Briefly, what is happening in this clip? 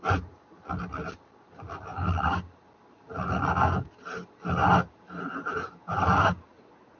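Pastel pencil scratching over watercolour paper coated in clear gesso, in a series of strokes.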